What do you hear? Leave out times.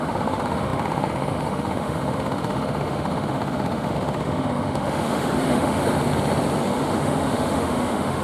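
Outrigger fishing boat's engine running with a steady drone.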